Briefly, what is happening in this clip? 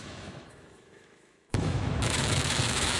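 Single-shot aerial firework tube firing its shell: a sudden launch bang a moment in that fades away.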